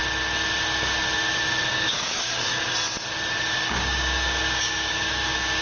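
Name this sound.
machine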